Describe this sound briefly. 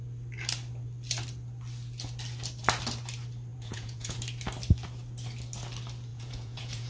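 Handling noises from hand work on a subwoofer assembly: scattered small clicks and rustles.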